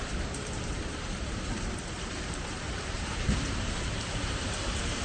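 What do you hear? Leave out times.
Rainy city street ambience, with a steady low rumble and the hiss of wet pavement.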